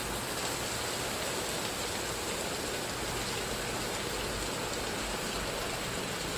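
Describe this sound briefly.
Heavy rain falling steadily on pavement, parked cars and standing water.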